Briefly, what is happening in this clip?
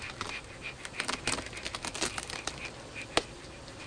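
A beehive's flexible top cover being peeled back off the wooden hive box.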